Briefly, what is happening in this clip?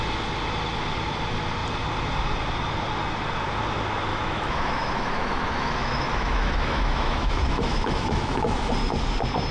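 Vossloh Citylink tram-train running past and pulling away, its diesel engine and running gear fading slowly.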